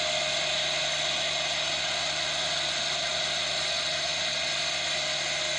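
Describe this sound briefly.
NEWBANG DRM165 tractor-mounted drum mower cutting tall grass.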